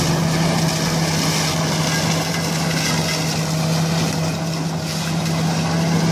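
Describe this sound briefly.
Lamborghini R653 tractor pulling a SIP Tornado 40 corn harvester, both running steadily as the harvester cuts standing corn, with a low steady hum under an even mechanical noise.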